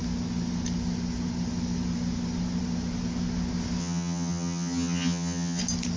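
Steady low hum of bench equipment, with a few light clicks and rattles of small tools and leads being handled about four and a half to five and a half seconds in.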